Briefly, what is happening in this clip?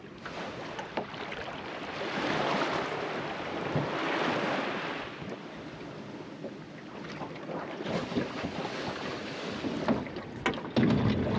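Outboard motor of a small aluminium boat running under way, with wind and water rushing past.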